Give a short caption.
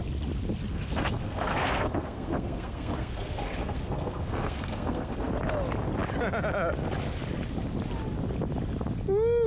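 Wind buffeting the microphone in a loud, steady rumble that swells and eases with the gusts, over choppy water.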